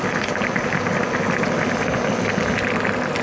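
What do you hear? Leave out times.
Fish curry simmering in a steel pan.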